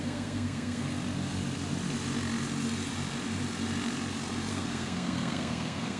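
Engines of a pack of small winged sprint cars racing on a dirt oval, a steady drone of several motors blending together.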